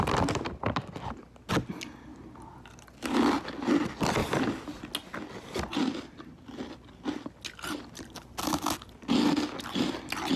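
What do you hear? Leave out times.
A person biting and chewing crunchy potato-stick snacks (Oishi Potato Fries) close up: irregular crisp crunches in bursts, with short pauses between bites.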